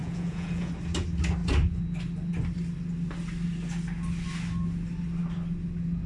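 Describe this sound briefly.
Alstom Citadis 402 tram standing still with a steady low hum from its onboard equipment. Several short knocks and clunks are heard.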